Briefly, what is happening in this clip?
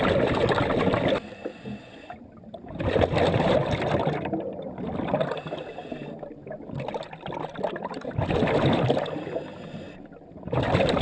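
A diver's breathing heard underwater through the breathing apparatus.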